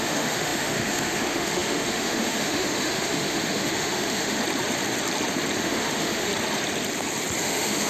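Steady sound of running water from a small earthen irrigation channel carrying diverted canal water down into a paddy seedbed.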